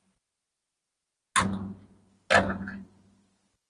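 Two sharp clicks about a second apart as Lincoln cents are handled, a coin set down or tapped against a hard surface.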